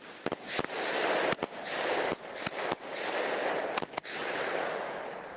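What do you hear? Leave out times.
A firework fuse hisses.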